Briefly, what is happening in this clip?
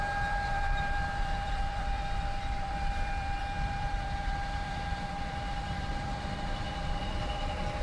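A steady, high-pitched mechanical whine, one held tone with fainter overtones, over a low rumble.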